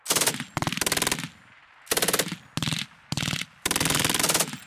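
German MG 3 machine gun firing 7.62 mm belted ammunition in about six short bursts, each a fast rattle of shots, with the longest burst near the end.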